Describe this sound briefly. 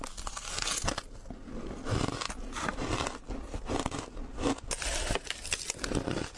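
Close-miked crunching of coloured shaved ice being bitten and chewed, many crisp crunches in quick succession.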